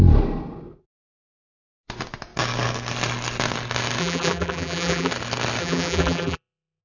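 A low boom that dies away over about a second, then, after a silent gap, a steady crackling of sparks over a low hum. The crackling cuts off abruptly and comes back briefly near the end.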